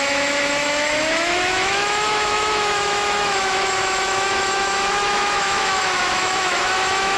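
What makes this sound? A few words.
drone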